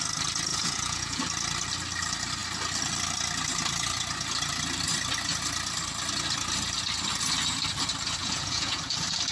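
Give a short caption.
Several farm tractors' diesel engines running under load while pulling rotavators through the soil, a steady engine noise mixed with the clatter of the tilling blades.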